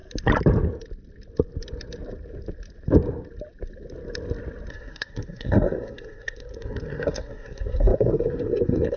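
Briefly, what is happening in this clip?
Underwater sound heard through an action camera's housing: muffled water movement and bubbling, with scattered knocks and clicks as the camera and spear are handled.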